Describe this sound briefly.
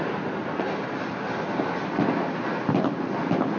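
Distant fireworks and firecrackers going off across the city.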